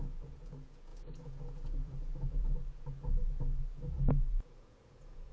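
Fox squirrel scrabbling and scuffing on the deck railing right at the trail camera, with irregular small knocks and one sharp, loud knock about four seconds in.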